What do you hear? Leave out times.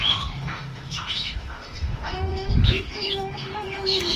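Budgerigars chirping and chattering, many short high chirps overlapping.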